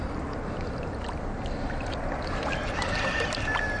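Shallow water lapping and trickling around a large beluga sturgeon held in the shallows, with a few faint clicks.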